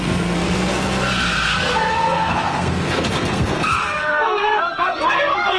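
Film soundtrack of a vehicle chase: a loud, dense wash of engine and tyre noise with skidding squeals. About four seconds in, the engine noise drops back and many voices shout and scream.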